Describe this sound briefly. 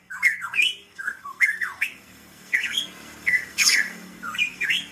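A caged pitohui (cucak emas papua) calling loudly.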